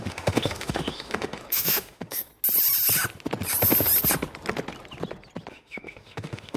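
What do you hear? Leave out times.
Battery-powered walking toy horse running, giving a steady, rapid clip-clop of hoofbeats.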